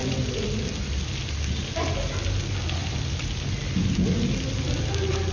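Pork and sausages sizzling on a tabletop samgyupsal grill pan: a steady crackling hiss with scattered light clicks, and a brief louder low sound about four seconds in.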